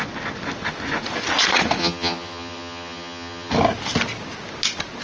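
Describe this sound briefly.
Paper rustling and soft taps as the pages of a small notebook are handled and turned, in small clusters.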